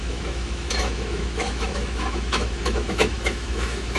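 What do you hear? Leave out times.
Dialysis machine running.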